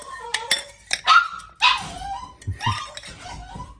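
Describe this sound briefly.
Dog whining and giving short yelps over and over, impatient while its breakfast is being put out. Mixed in are clinks and knocks of a metal spoon on a ceramic bowl and of plastic puzzle lids being snapped shut.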